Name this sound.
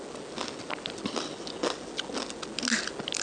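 chewing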